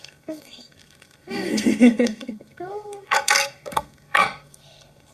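A child's brief wordless vocal sounds, then two sharp clicks about a second apart, the second the louder, as wooden and plastic toy-car construction pieces are pushed together.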